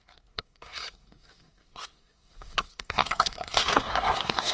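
Tall grass rustling and crackling against the camera as someone pushes through it. Scattered clicks at first, then a dense, loud rustle from about halfway in.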